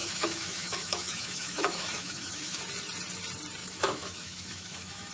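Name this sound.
frying food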